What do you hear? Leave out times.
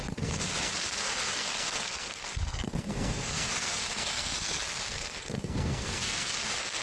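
Aerial fireworks display.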